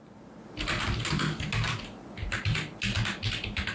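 Computer keyboard keys clicking in a fast, irregular run of keystrokes that starts about a second in, as a line of text is typed.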